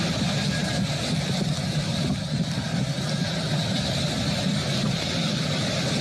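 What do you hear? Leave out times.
Steady, loud rushing noise of tornado wind and rain around a vehicle, with a low rumble underneath.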